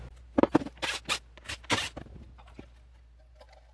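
A run of sharp clicks and knocks, then a few faint scrapes, from hands working on a tube amplifier head to power it down and pull its chassis, over a low steady hum.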